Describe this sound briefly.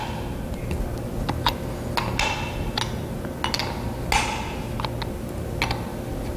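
A 5/8 open-end wrench clicking and clinking on a metal barb fitting as it is turned and refitted to unscrew the fitting from a plastic level control housing.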